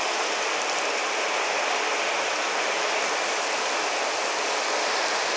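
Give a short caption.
Heavy rain falling steadily in a thunderstorm.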